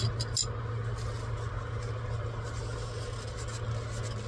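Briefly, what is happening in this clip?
A plastic scraper and resin vat scraping and clinking against a stainless-steel funnel as leftover resin is scraped off the vat into the bottle.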